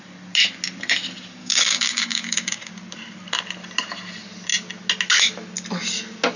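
An Asahi Super Dry full-open beer can being opened: the ring tab snaps the seal with a short hiss about one and a half seconds in, then the whole metal lid is peeled off, with light metallic clicks and scrapes.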